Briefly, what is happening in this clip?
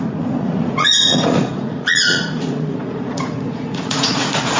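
Rubber hopper ball being bounced on: a few dull thumps.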